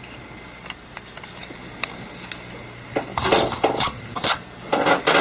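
Hands handling a furnace hot surface igniter and its metal mounting bracket: faint ticks, then rustling and a couple of sharp clicks about four seconds in as the parts are fitted together.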